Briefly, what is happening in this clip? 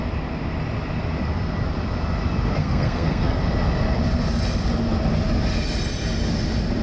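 SS9 electric locomotive hauling 25Z passenger coaches passing close by.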